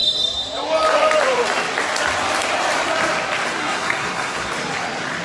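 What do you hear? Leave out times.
A basketball bouncing on an indoor court.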